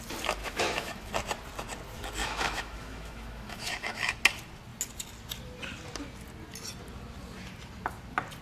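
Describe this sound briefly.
Cutlery and dishes clinking and scraping at a meal, with several short bursts and a few sharp clicks.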